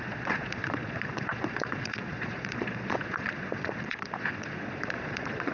Puluhika, Lakepa, Niue - Puluhika Hydrophone